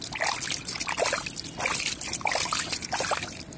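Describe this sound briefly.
Hands groping for fish in a hole of liquid mud and muddy water, making irregular wet squelches, plops and sloshes.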